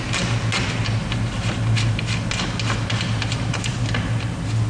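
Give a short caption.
Hand socket driver with a 10 mm socket clicking as the single screw on the top of a Mercedes W204's front grille is undone.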